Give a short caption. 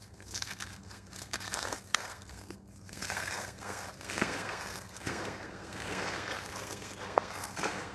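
Hands crumbling and raking dry, gritty red slab dust and small lumps: irregular gritty crunching and rustling with scattered small cracks.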